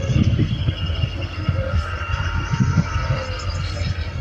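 Small birds chirping, with one rapid trill, over an uneven low rumble.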